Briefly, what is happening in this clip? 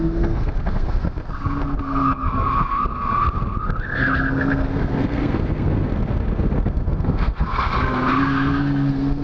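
Car engine accelerating and easing off through an autocross cone course, with tires squealing in several stretches through the turns. Heavy wind rush on the outside-mounted camera microphone.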